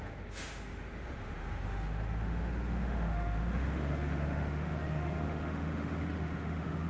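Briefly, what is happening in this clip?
Heavy diesel earthmoving machinery (dump truck or bulldozer) running with a steady engine note.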